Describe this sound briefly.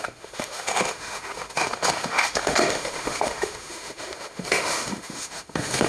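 A small cardboard box being handled and opened by hand: rustling, scraping and crinkling of cardboard and packaging.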